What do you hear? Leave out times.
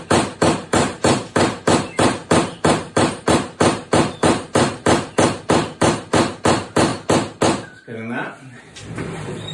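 Mallet blows on the oak back rail of a Victorian desk chair, driving it down onto freshly glued spindle joints.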